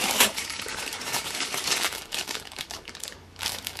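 Crumpled aluminium foil crinkling as it is lifted and handled. It is loudest in the first half second, then thins to softer rustles.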